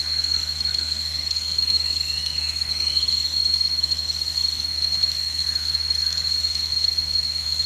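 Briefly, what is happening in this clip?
A cicada chorus keeps up a steady, high-pitched whine.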